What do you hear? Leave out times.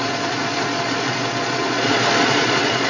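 Boxford lathe running with a turning tool cutting a mild steel bar.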